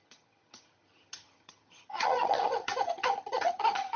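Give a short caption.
Baby laughing and clapping his hands in a small room: a laugh that slides down in pitch.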